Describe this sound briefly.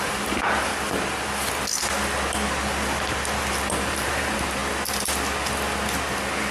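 Fingers mixing boiled vegetables into rice on a plate, with soft squishing and a few sharp clinks of crockery.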